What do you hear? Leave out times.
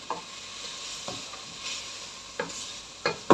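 Meat and onions sizzling in an enamel pot while a wooden spoon stirs them: a steady frying hiss broken by irregular knocks and scrapes of the spoon against the pot.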